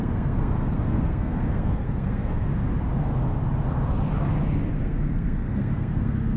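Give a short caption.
Busy city street traffic.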